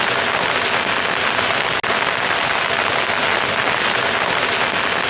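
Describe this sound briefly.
Steady rain falling and splashing on hard surfaces: a dense, even patter of many small drop impacts.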